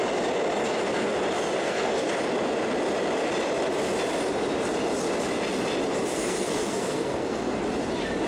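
New York City subway train pulling into the station, its cars rolling past close by with a loud, steady noise of steel wheels on the rails.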